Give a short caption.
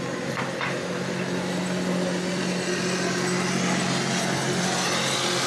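An engine running with a steady hum.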